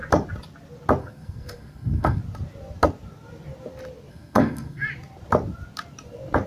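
A kwaiken-Bowie knife's high-speed-steel tip is stabbed again and again into a log of water-apple wood, testing how well the tip holds up to stabbing and prying. It makes about ten sharp knocks, roughly one a second, with a quick double strike near the end.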